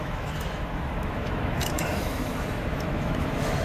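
A steady low rumble, with a couple of faint metallic clicks about two seconds in from a screwdriver working on a sailboat winch.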